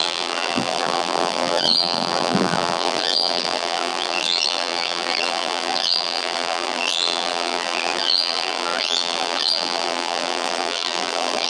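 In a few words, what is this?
parrot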